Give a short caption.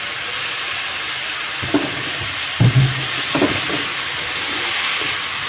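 Raw rice sizzling in hot olive oil with sliced onion and garlic in a nonstick wok, stirred with a spatula that knocks and scrapes against the pan now and then; the rice is being toasted until dry.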